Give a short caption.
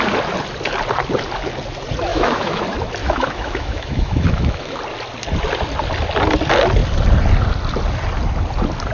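Water sloshing around a kayak on a river, with uneven gusts of wind on the microphone.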